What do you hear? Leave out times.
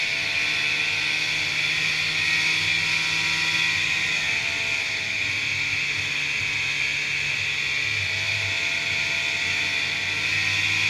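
Snowmobile running at a steady trail-riding speed, the engine note wavering slightly up and down, with a strong steady high whine over it.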